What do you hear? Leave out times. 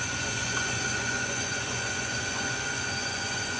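Robland Z-250 sliding table saw running at speed with no cut being made, its motor and belt drive spinning. The sound is a steady whine held at an even level over a broad rush of noise.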